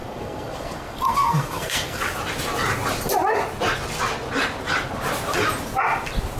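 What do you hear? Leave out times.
Two Boxer dogs in rough play, giving short barks and yips in quick, irregular bunches.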